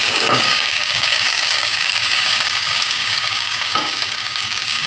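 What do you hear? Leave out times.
A pot of spiced rice porridge broth on the stove. First there are a few light clinks of a ladle against the metal pot.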